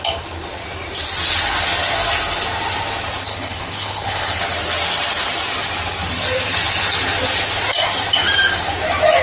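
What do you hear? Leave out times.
Sweet corn pakoda batter deep-frying in hot oil in a kadhai.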